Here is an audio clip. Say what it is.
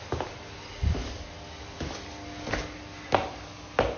Sound effects > Natural elements and explosions
Walking on stone 2
stone, floor, walk